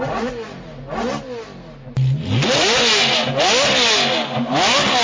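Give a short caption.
Straight-piped Ferrari F430's 4.3-litre V8 being revved. It idles steadily, gives two quick blips.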